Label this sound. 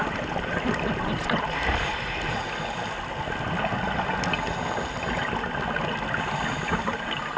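scuba regulator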